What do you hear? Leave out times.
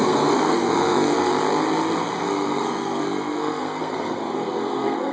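Harley-Davidson V-twin drag motorcycles idling and revving at the starting line.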